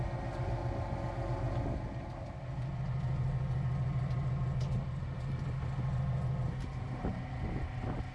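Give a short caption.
Fishing boat's engine running steadily with a loud low hum, and scattered knocks and clatter from gear being handled on deck.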